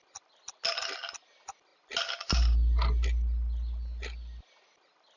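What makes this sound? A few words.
timer ticking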